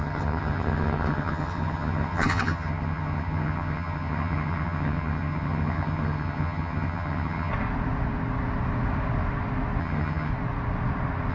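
Steady background hum of room ambience with a faint constant tone. About two and a half seconds in, a brief clatter of clicks as the camera is handled.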